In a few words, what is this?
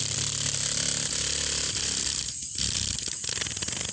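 cicada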